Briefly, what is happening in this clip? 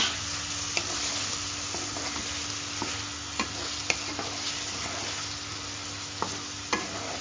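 Saucy momos sizzling in a black kadai while a wooden spatula stirs them, knocking and scraping against the pan several times.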